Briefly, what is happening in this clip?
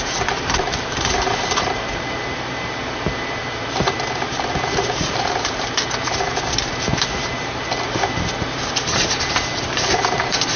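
Origami paper being folded and pressed by hand: irregular small crinkles and crackles of the folds.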